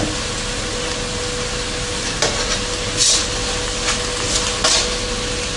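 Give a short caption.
Chicken cooking in a hammered carbon-steel wok: a low steady sizzle with a faint steady hum beneath it, broken by four short clicks and knocks.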